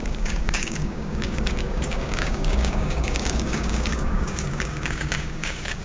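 Small plastic ziplock bags of rhinestone diamond-painting drills crinkling as they are handled, with scattered small clicks from the rhinestones shifting inside.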